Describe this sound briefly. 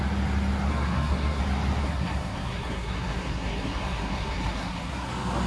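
Hyundai excavator's diesel engine running at a steady idle with a low hum.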